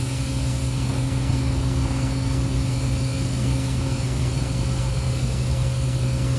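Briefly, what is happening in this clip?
Injection molding machinery running in the plant: a steady, loud mechanical hum with a low drone and a few steady higher tones.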